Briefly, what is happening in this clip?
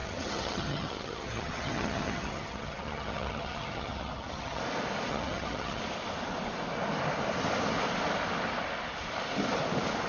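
Small waves breaking and washing up onto a pebble shingle beach.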